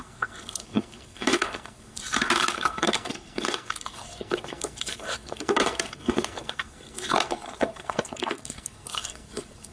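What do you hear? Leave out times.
Close-miked eating of sprinkle-topped ice cream bars: crunchy bites and steady chewing, with many small crackles from the coating and sprinkles.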